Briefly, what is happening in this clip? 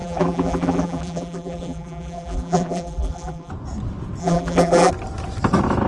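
Clinks, knocks and scraping of metal as a stainless steel log-style turbo manifold is worked into place against the engine's cylinder head.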